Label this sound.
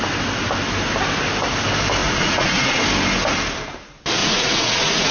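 ambient noise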